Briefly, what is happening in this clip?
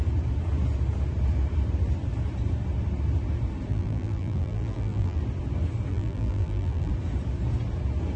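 Running noise inside a Shatabdi Express coach at about 150 km/h: a steady, loud, deep rumble of wheels on rail.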